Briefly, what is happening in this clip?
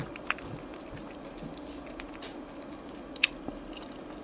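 Close-miked chewing of oven-roasted chicken wings eaten by hand, with scattered short, sharp mouth clicks and smacks over a steady low background hum.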